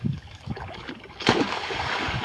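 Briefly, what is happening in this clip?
River water splashing and sloshing as a large dead tree branch is dropped into the water and dragged back up by someone wading waist-deep.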